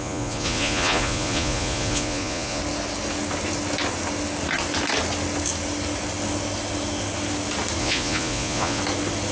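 Egg and cabbage batter sizzling gently in oil in a frying pan, with scattered sharp pops and crackles, the loudest cluster about five seconds in.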